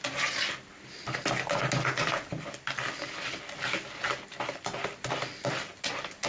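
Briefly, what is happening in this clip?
Metal wire whisk stirring thick revani batter in a plastic bowl, with irregular light clicks and taps as the wires knock the bowl's side and a soft squelch of the batter.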